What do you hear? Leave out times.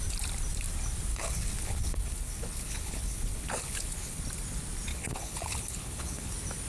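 Hands digging and squelching through soft wet mud, with scattered wet slaps and clicks.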